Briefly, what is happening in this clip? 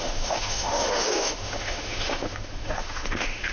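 Close-miked chewing and wet mouth sounds of someone eating saucy noodles with chopsticks: steady soft smacking and clicking, broken by about seven louder slurps.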